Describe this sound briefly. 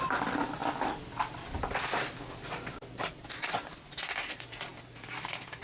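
Paper and cardboard being handled: rustling and crinkling as an opened product box is moved and a folded paper instruction leaflet is taken out and unfolded, with scattered light taps and clicks.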